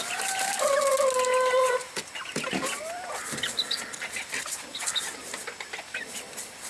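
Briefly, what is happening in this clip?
Bantam chickens clucking and calling.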